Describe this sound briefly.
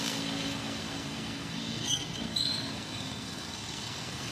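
Street traffic.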